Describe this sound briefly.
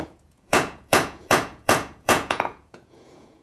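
Hand hammer striking a red-hot steel bar on an anvil, a blacksmith forging the bar.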